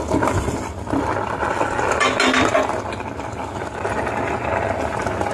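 A perforated steel ladle stirring and scraping in a steel pot of vermicelli payasam, with a short cluster of metal clinks about two seconds in. After that, the milk bubbles steadily at the boil.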